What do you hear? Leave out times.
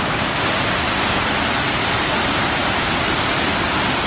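Waterfall, a drop of about 50 metres, rushing steadily as an unbroken wash of water noise.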